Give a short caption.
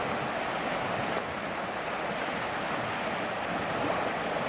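Steady rushing of a fast-flowing, flood-swollen river.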